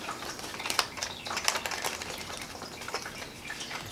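Rustling and light, irregular crackles of fanfold thermal label paper being handled and pushed into a label printer's feed slot.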